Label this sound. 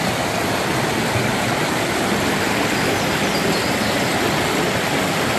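creek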